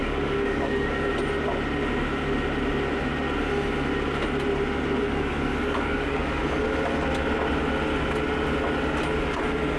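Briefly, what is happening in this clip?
Yanmar compact tractor's diesel engine running at a steady speed, with scattered light clicks and knocks.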